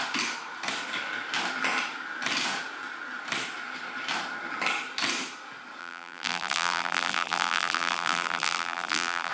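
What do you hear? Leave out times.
Glass marbles rolling and clattering along a plastic marble run. A steady rolling rattle is dotted with rapid clicks as they strike the spiral rails, track joints and each other.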